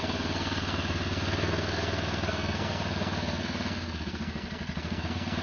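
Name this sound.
ATV engine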